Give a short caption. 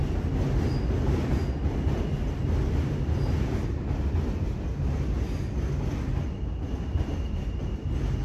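New York City Subway F train of R160 cars pulling into a station and braking: heavy rail rumble and wheel clatter with short bits of wheel squeal.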